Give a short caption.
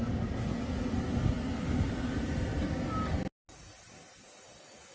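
Private jet's engines running close by, a loud steady roar with heavy rumble.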